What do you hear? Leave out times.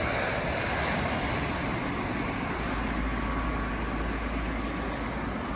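Jet airliner on final approach, its engine noise slowly fading as it flies on past toward the runway.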